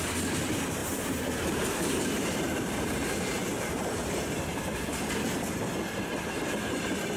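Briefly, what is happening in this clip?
Freight train of tank cars and open-top gondola cars rolling past close by: a steady loud rumble of steel wheels on rail with irregular clatter.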